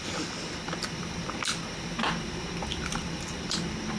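A person chewing a large, sticky gummy sweet, with about four sharp mouth clicks spaced out through the chewing.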